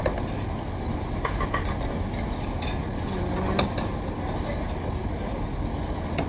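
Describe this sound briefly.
Steady low hum of a busy restaurant's background noise, with scattered light clinks of dishes and utensils.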